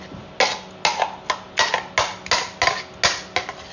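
A spoon scraping and knocking against the inside of a jug as thick avocado-lime dressing is scraped out, in a run of about nine sharp knocks, two or three a second.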